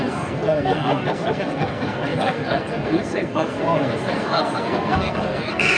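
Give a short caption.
Crowd chatter in a gymnasium.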